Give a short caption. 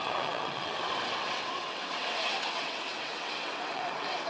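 Boeing 717-200's twin Rolls-Royce BR715 rear-mounted turbofans spooling up in reverse thrust during the landing rollout.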